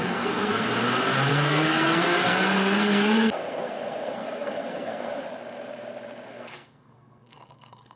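Countertop blender motor running on liquid and speeding up, its pitch rising, until it cuts off abruptly about three seconds in. A quieter, steadier whir follows for about three seconds, then faint sounds of liquid being poured into a glass.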